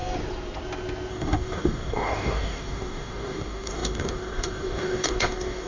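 Scattered light clicks and knocks from hands handling a Technics SL-1210MK2 turntable, the sharpest about five seconds in, over a faint steady hum.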